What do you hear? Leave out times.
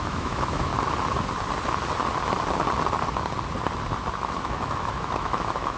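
Heavy tropical rain falling steadily on an umbrella overhead and on the wet pavement and road.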